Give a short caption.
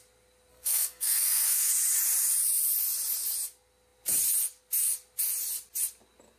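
Compressed-air blow gun hissing in blasts as it clears sawdust from a freshly CNC-cut groove in a bamboo butcher block.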